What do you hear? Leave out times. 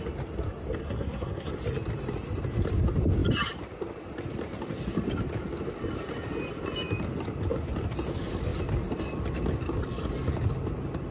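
Loaded narrow-gauge sugarcane bins rolling past on the rails, a steady rumble and clatter of wheels on track.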